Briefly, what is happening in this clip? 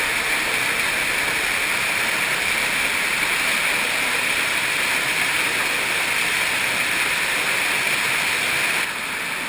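Underground stream rushing and splashing over rocks and small cascades, a steady rush of water.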